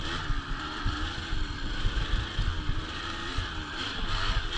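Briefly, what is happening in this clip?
1993 Kawasaki KDX200's two-stroke single-cylinder engine running under a rider on a trail, its pitch rising and falling with the throttle, with frequent low thumps.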